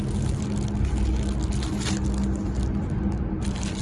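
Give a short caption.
Clear plastic wrap around a bag strap crinkling and rustling as it is unwrapped and handled, in irregular crackles.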